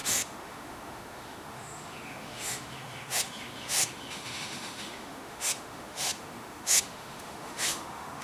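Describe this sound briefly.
Short sharp swishes from the strikes of a kung fu form, about a dozen at uneven intervals.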